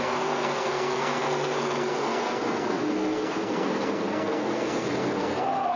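A pack of V8 sport modified dirt-track race cars running at speed, several engine notes at different pitches overlapping and shifting as the cars go through the turn and down the straight.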